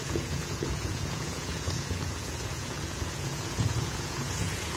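Mutton keema in water simmering in a frying pan, a steady sizzling hiss with a few faint ticks as the water cooks off.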